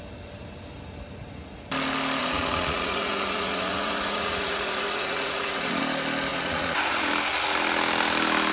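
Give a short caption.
Cordless jigsaw cutting through a pressure-treated pine board.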